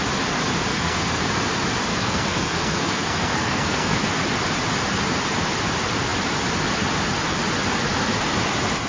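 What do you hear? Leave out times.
Fast-flowing mountain river rushing over rocks.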